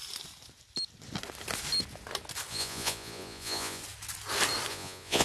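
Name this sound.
footsteps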